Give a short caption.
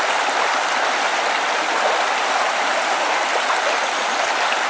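Steady rushing of flowing water, like a stream.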